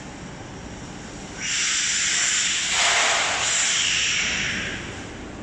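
Fried banana chips sliding out of a stainless steel mesh fryer basket onto a perforated stainless steel table, a loud dry rustling hiss that starts about one and a half seconds in and fades near the end, over a steady low machine hum.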